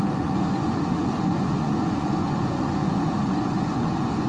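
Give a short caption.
Steady cabin noise inside a Boeing 747-400 airliner on approach with flaps extended: the engines and the rush of air over the airframe, with a low hum.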